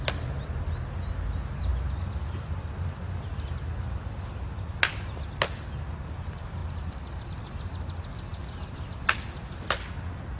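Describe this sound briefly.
Basket-hilted broadswords striking each other in sword drills: three pairs of sharp clacks.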